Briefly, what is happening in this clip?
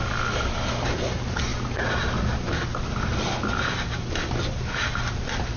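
Chisel plane shaving dried glue and a high spot off the wooden edge of a box: a series of short, faint scraping strokes at irregular intervals over a low steady hum.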